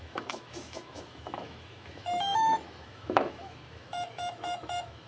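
Brushless speed controller of a Detrum 70mm EDF combo powering up, preceded by the click of the battery plug: a rising three-note startup tune, a sharp click, then four short evenly spaced beeps, the controller's count of the four-cell LiPo before it arms.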